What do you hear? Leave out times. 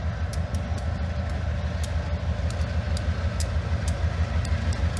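Freight train of covered hopper cars rolling slowly past, its wheels clicking sharply on the rails, over a steady deep rumble from the GE B36-7 and EMD MP15DC diesel locomotives shoving at the rear. The rumble grows gradually louder as the locomotives draw near.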